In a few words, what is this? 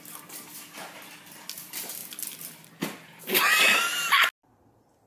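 dog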